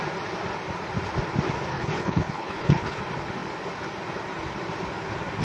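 Fabric being handled and spread out: soft, low rustles and bumps, scattered and irregular, over a steady background hum.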